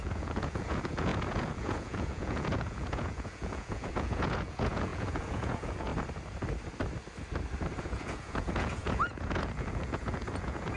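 Wind buffeting the microphone in gusts, heaviest in the low end, with a brief rising squeal about eight and a half seconds in.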